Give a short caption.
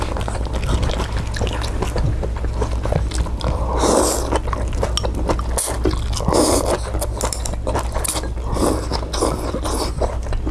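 Eating sounds: chewing and biting food, with many short clicks and scrapes of utensils on dishes and a few longer noisy smacking sounds.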